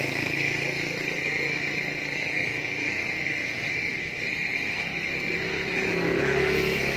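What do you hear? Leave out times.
Outdoor ambience.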